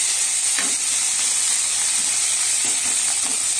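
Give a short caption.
Hot oil sizzling steadily in a kadai as fresh mint and curry leaves fry, with a spoon stirring and now and then scraping and knocking against the pan.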